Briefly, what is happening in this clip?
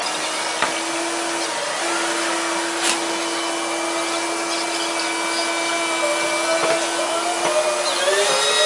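Large mobile crane running under load as it hoists a heavy structure, a steady mechanical whine from its engine and hydraulics.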